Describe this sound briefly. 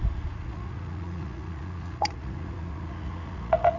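Computer mouse clicking.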